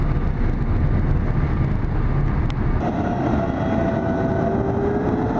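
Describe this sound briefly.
CAT 660 water truck's diesel engine running while water sprays out of its spray heads.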